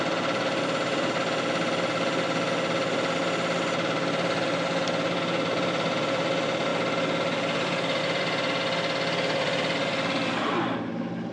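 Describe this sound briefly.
Manual metal lathe running, a steady machine noise carrying several held whining tones.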